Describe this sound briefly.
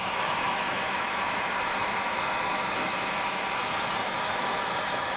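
Model steam locomotive (BR 18 412) running along its track: a steady whirring of the electric motor and gearing with the rolling of the wheels on the rails.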